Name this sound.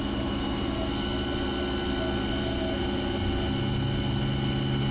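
CNC mill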